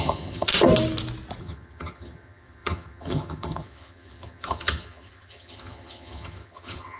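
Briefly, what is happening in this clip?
Metal clacks and knocks of locking pliers clamped onto a heat-loosened, broken exhaust stud on a turbo manifold as it is worked loose.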